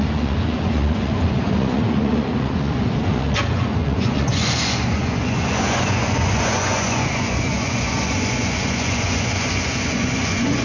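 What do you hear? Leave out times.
AMC 401 V8 with a four-barrel carburetor, in a 1971 Javelin AMX, idling steadily.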